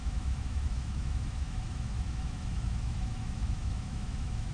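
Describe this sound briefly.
Steady low rumble with light hiss and a faint thin whine, the background noise of a night trail camera's microphone; no animal sounds stand out.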